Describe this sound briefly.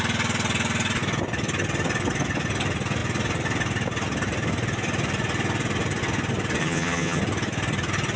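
Small inboard engine of a motorised outrigger boat (bangka) running steadily under way.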